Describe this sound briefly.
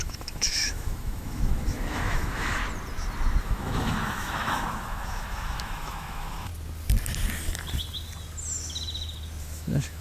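Irregular low thumps and rustles of a handheld camera being carried on a walk.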